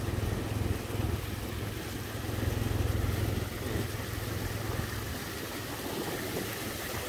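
Motorcycle engine idling steadily while a Toyota pickup drives through shallow floodwater and passes close by, loudest about two and a half to three and a half seconds in.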